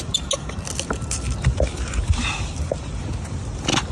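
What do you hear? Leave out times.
Macaque handling a banana: scattered small clicks and soft rustles.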